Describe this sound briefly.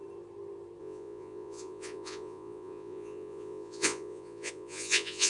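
A hen's egg cracked against the rim of a ceramic bowl.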